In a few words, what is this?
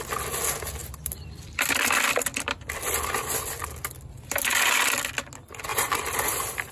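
gravel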